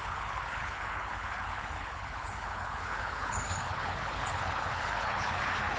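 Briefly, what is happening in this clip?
Outdoor ambience.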